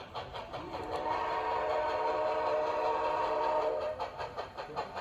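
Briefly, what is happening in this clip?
Sound-equipped HO scale Bachmann Spectrum USRA light 2-10-2 steam locomotive model chuffing steadily.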